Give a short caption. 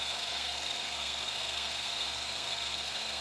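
Film projector running: a steady mechanical whir and hum with an even low pulsing from the film-advance mechanism.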